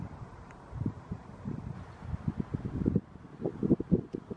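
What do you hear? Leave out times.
Wind buffeting the microphone in irregular gusts.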